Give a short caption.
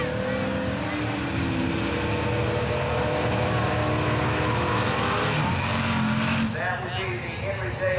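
Gasser drag car's engine revving hard at the starting line during a burnout, with the tyres spinning.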